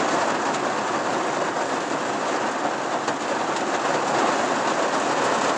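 Heavy rain on the roof and windshield of a truck, heard from inside the cab: a steady roar with scattered sharper drop hits.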